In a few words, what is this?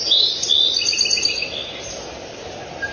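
bird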